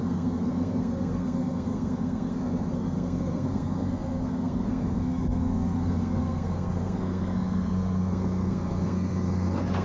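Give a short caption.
Diesel engine of a Komatsu long-arm amphibious excavator running steadily under load as it digs.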